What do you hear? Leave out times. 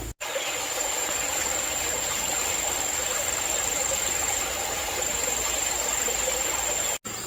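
Steady high-pitched insect drone.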